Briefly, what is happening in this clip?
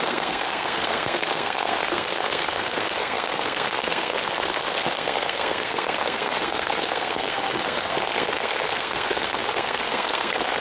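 Steady rain falling on a surface: an even hiss dotted with many small drop taps.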